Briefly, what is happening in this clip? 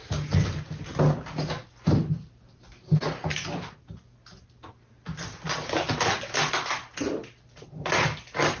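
Plastic protective wrap being peeled and crumpled off a 1/14-scale metal-and-wood lowboy trailer, crinkling in uneven spells, with knocks and clicks from handling the trailer on a table.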